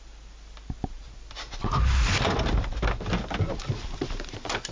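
Handling noise from a handheld camera and its top-mounted microphone being moved about: rustling, deep rumbles and knocks, starting about one and a half seconds in and loudest about two seconds in.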